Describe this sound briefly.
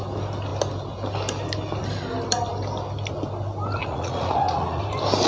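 Metal utensils clicking against a ceramic bowl while eating noodles.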